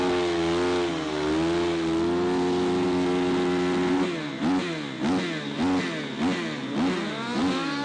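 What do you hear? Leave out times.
Stunt vehicle engine revved in quick blips.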